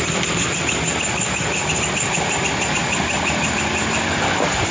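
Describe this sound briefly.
Night insects calling: a steady, high-pitched, rapidly pulsing trill.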